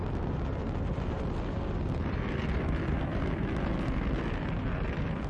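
Rocket engines at full thrust during liftoff: a loud, steady, deep noise that starts suddenly just before the rocket clears the pad.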